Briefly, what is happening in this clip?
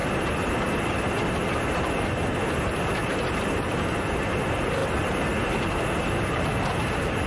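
Steady rush of airstream over a camera mounted under the belly of a Mibo A-10 Warthog model jet in flight, with a thin, steady high whine from the model's engines.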